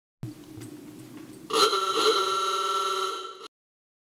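An antique car's horn sounding: a quieter raspy buzz first, then about two seconds of loud, raspy, steady honk that cuts off suddenly.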